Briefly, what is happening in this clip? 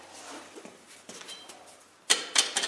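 Cast-iron car brake discs clanking and scraping against a steel pipe and against each other as they are handled and slid onto it: a string of irregular metallic knocks.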